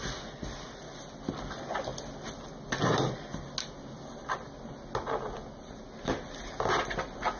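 Hands rolling a sheet of dough spread with walnut filling into a tight log on a floured counter: faint rubbing, pressing and rustling of the dough, with a few light knocks, one sharper one about two-thirds of the way in.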